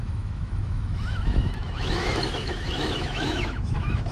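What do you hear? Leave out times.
RC rock crawler's electric motor and drivetrain whining in repeated short bursts of throttle as it claws up a steep rock face, the pitch rising and falling with each burst.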